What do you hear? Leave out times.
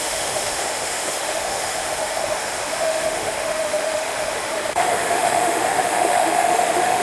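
Horizontal band sawmill running, its band blade cutting lengthwise through a large mahogany log: a steady whine over a hiss. The loudness steps up or down a few times.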